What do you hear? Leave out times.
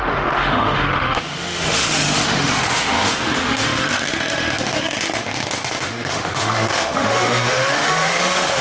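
Rally car engine revving hard and climbing through the gears as the car approaches and passes, its pitch rising and dropping back at each shift.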